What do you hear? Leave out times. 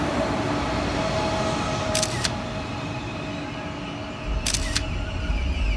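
Korail KTX train pulling into a station and sliding past along the platform: a rumble and steady whine that build as it draws in.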